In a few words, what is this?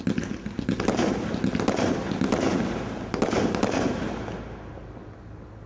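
firework cake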